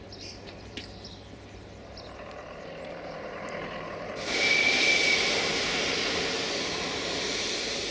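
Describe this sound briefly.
Railway noise.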